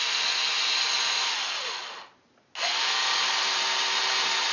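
Cordless drill with a 3/16-inch bit boring into the base of a deer antler. It runs steadily, falls in pitch and stops about two seconds in, then starts again half a second later and keeps running.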